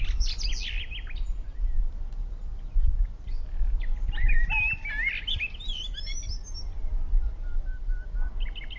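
Several small birds chirping and whistling in bursts, ending with a quick run of repeated high calls, over a steady low rumble.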